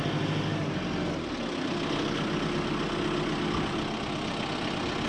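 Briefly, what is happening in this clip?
Kubota tractor's diesel engine running while driving, heard from the driver's seat.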